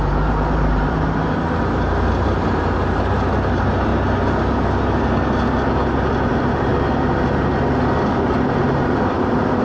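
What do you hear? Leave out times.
Semi truck's diesel engine running as the truck rolls slowly, a steady drone heard inside the cab whose pitch shifts slightly a couple of times as the speed changes.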